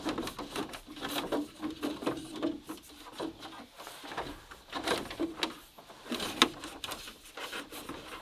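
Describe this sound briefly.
Green bamboo poles knocking and scraping as bamboo crossbars are worked through holes cut in bamboo posts.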